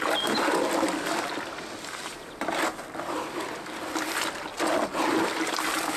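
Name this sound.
trowel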